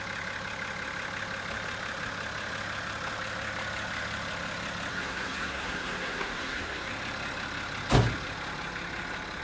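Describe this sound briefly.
Isuzu Journey minibus's Nissan TD42 4.2-litre inline-six diesel engine idling steadily.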